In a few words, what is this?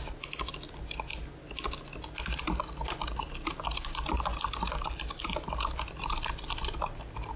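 computer keyboard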